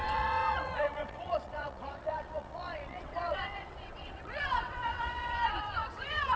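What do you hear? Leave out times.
Girls' softball players chanting and cheering from the dugout in high voices, with several drawn-out calls.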